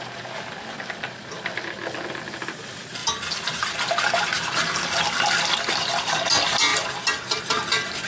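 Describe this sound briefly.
Milk going into a hot butter-and-flour roux in a saucepan.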